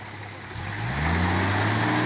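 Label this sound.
SUV engine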